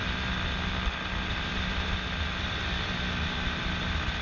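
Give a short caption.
Kolb FireFly ultralight's two-stroke engine and propeller, running in a steady drone.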